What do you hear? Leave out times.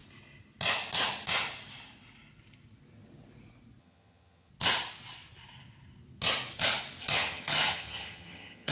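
Nico 'Cosmic Smash' 104-shot firework battery (10 mm tubes) firing.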